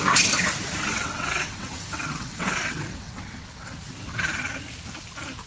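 Macaques screaming: a loud, shrill scream at the very start, then several shorter shrill cries over the next few seconds.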